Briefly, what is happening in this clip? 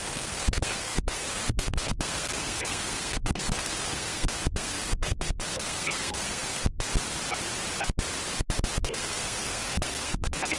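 Loud, steady white-noise hiss of corrupted audio, broken many times at irregular intervals by brief cut-outs and sudden louder peaks.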